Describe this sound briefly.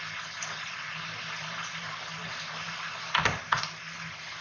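Scissors snipping through folded fabric, a run of faint crisp snips.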